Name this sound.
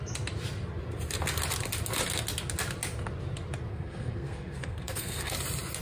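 plastic packet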